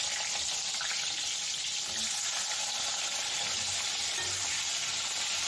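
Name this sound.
frying food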